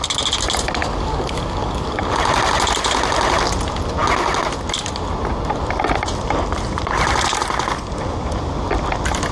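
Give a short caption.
Airsoft guns firing rapid bursts of BBs, a brisk clatter of shots running on and off through the whole stretch, with several louder bursts.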